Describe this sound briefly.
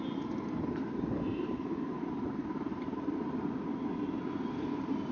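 Busy street ambience: a steady rumble of traffic and background voices.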